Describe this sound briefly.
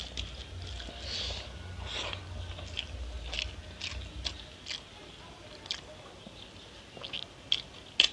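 A person chewing a mouthful of rice and cooked greens close to the microphone: many short, irregular mouth clicks and smacks.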